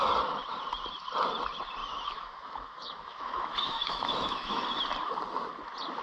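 Spinning reel being cranked to wind in a hooked snapper, a steady whirr that swells roughly with each turn of the handle.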